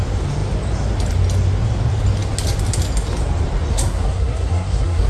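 Scattered light metallic clicks and jingles of climbing hardware (carabiners and quickdraws), a few short clusters, over a steady low rumble.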